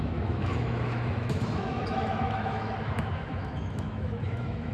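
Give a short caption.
Volleyball being played: a few sharp slaps of hands striking the ball, echoing in a large hall over a steady din of voices.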